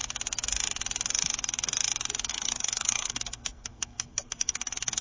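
Line-counter trolling reel clicking as its handle is cranked to bring in a hooked walleye: a fast, dense ticking for about three and a half seconds, then slower separate clicks, about four a second, near the end. A low steady hum runs underneath.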